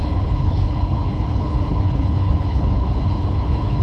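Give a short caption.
Cabin noise inside a Kawasaki–CSR Sifang C151B electric train running on elevated track: a steady rumble of wheels on rail.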